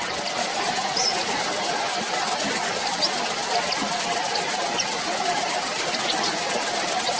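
Crickets in the grass chirring steadily in a high, rapidly pulsing drone, with a few short high chirps scattered through.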